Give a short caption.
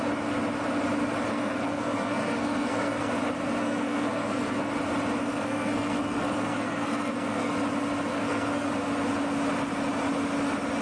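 Engine of a track-mounted GT 6300 slipform machine running steadily at a constant speed, an even hum holding one pitch.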